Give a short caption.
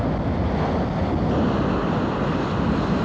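Steady, unbroken rushing noise of a burning well blowout, mixed with wind buffeting the microphone.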